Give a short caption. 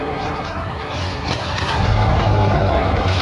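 Dry, weathered old newspaper crinkling and rustling as it is handled, over a loud low rumble.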